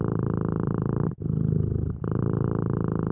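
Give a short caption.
Domestic cats purring close to the microphone: a steady, pulsing purr.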